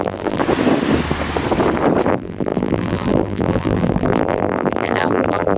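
Gusty wind buffeting the microphone, a loud uneven rumble, with a few brief voices breaking through about five seconds in.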